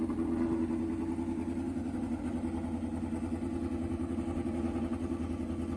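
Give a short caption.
1978 March 78B Formula Atlantic car's four-cylinder racing engine running steadily near idle.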